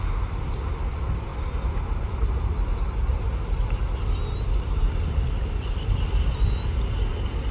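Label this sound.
bird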